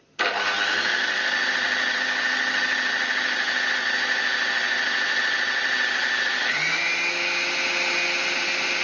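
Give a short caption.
Electric food processor blending flour, sugar and butter cubes into a crumb mix. It runs in six short pulses, each winding down with a falling whine.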